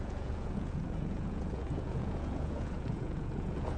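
Steady wind rushing over the microphone above a low, even rumble from the boat under way on the sea.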